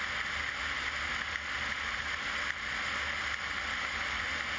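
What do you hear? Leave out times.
Steady rush of airflow over an externally mounted camera on a light aircraft in flight, with the propeller-driven engine droning low underneath. It holds level throughout, with no change in power.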